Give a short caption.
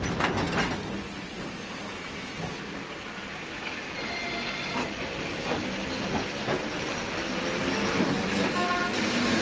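Electric commuter train starting away from the platform.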